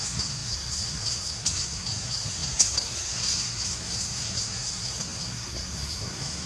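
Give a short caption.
An insect calling in a fast, even, high-pitched pulse, over a low steady rumble, with a few sharp rustles and snaps of dry leaves as the macaques move and forage in the leaf litter.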